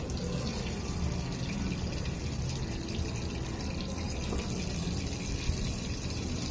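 Water running from a pipe into the inlet neck of a diesel car's intercooler, filling the core with a steady rushing and gurgling. The intercooler is being filled with water and detergent to soak the oil and particles out of it.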